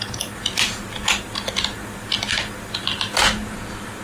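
Keystrokes on a computer keyboard as a password is typed: a dozen or so scattered key clicks, with one harder strike about three and a half seconds in.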